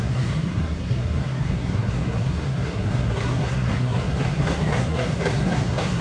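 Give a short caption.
Double-stack intermodal container train rolling past: steady rumble of steel wheels on the rails, with the repeated clicking of wheels passing over rail joints.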